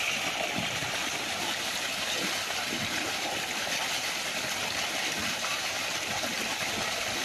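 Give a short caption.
Steady rush of water gushing from a pipe outlet and splashing into a shallow dirt channel.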